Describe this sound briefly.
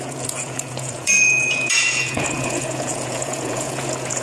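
Chicken pochero simmering and sizzling in a metal pan over a steady low hum.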